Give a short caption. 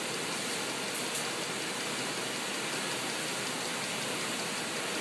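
Steady factory-floor machinery noise from a running packaging line with roller conveyors: an even, unbroken hiss and rumble, with a few faint high ticks.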